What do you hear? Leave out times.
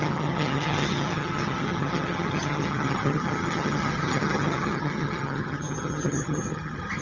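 Steady road traffic noise with a truck's engine running close by. There is a continuous rumble and no single sudden event.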